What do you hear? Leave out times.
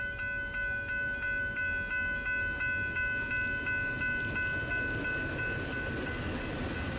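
Level-crossing warning bell ringing in a steady rapid pulse while a train's rumble builds.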